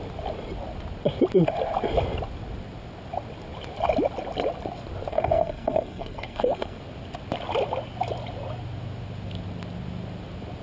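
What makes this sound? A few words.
water splash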